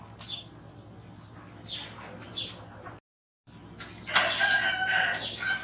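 A rooster crows about three and a half seconds in, a held call that is the loudest sound here, over scattered short, high chirps. The sound cuts out completely for a moment just after three seconds.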